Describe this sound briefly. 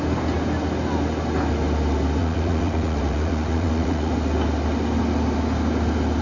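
Caterpillar E200B excavator's diesel engine running steadily with a deep drone while the boom and bucket work.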